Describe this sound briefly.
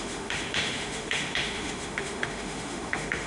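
Chalk writing on a chalkboard: faint, irregular short taps and scratches as letters are written in quick strokes.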